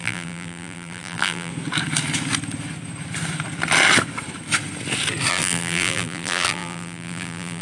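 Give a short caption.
Irregular scraping and rustling.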